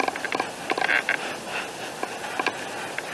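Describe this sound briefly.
Rustling and scraping in dry grass and fallen leaves.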